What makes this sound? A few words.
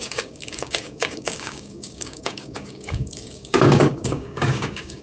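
toy gun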